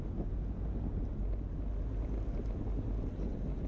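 Toyota FJ Cruiser driving on a snowy trail: a steady low rumble of engine and tyres, with wind buffeting the microphone.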